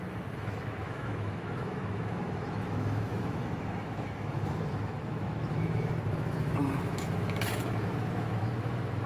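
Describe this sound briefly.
Steady low rumble of background motor traffic.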